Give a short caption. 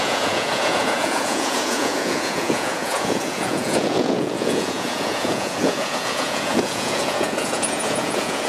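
Double-stack intermodal freight train rolling past at speed: steady rumble and clatter of steel wheels on rail from the articulated container well cars.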